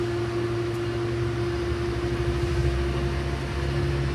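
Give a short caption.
Metrolink commuter train rolling past.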